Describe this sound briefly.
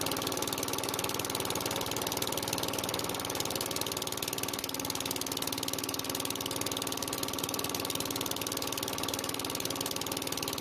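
Predator 301cc single-cylinder engine on a walk-behind leaf blower starting up on its first run.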